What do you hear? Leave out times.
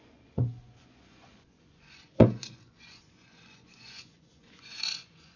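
Two knocks, as of something set down on a hard workbench.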